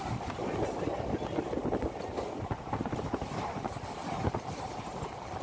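Passenger train running across a river bridge, heard from inside the coach: a steady rumble and rattle of wheels and carriage, with many irregular clanks.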